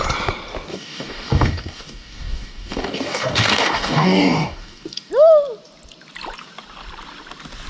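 Kayak paddle blades splashing and knocking through river water in several uneven strokes. About five seconds in there is a short, high squeal that rises and then falls.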